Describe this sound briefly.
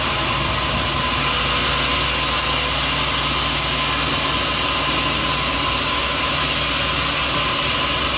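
Sawmill machinery running steadily, an even mechanical drone with a faint steady whine.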